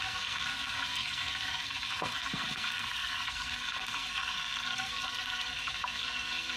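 Steady sizzling hiss from a cooking pot on a wood fire, with one sharp crack about two seconds in.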